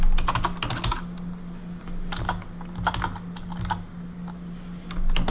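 Computer keyboard keys tapped in short, scattered runs of clicks, over a low steady hum.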